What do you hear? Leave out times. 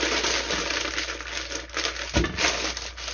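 A plastic mushroom grow bag of colonized rye grain spawn being squeezed and kneaded by hand to break the grains apart. It makes a continuous, loud crinkling and crackling, dense with small crunchy clicks.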